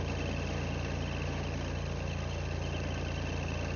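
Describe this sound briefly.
Old Vermeer stump grinder's engine running steadily at a constant speed.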